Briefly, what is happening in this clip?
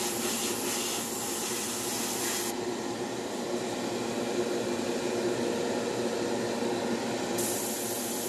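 Airbrush spraying with a steady hiss of air over the constant drone of the painting setup's motor.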